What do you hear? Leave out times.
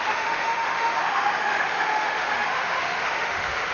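Large concert audience applauding: the clapping breaks out all at once and holds steady and dense throughout, with a few faint voices rising briefly above it.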